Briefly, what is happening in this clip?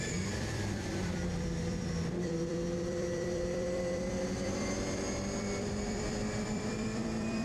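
MG Midget race car's four-cylinder engine at racing speed, heard from inside the cockpit.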